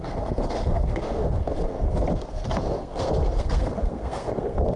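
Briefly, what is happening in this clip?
Footsteps crunching on a gravel road, with irregular sharp crunches and a low rumble of wind on the microphone.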